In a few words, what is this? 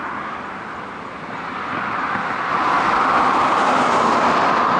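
passing vehicle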